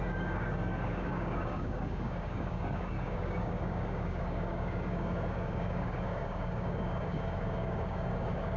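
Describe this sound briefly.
A mobile crane's diesel engine running steadily, a constant low hum with a faint higher whine over it.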